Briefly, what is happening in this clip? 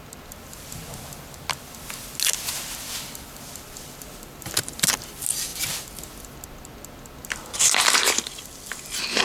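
A person biting into and chewing a crisp apple: scattered crunches.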